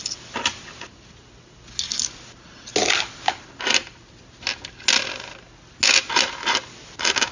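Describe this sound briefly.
Lincoln cent pennies clinking against each other and onto a wooden tabletop as they are slid off a stacked roll a few at a time. Irregular sharp clicks.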